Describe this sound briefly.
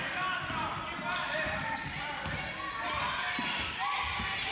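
A basketball bouncing repeatedly on a gym's hardwood floor during play, with voices of players and spectators calling out, all echoing in a large gymnasium.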